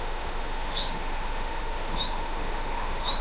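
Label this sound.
bird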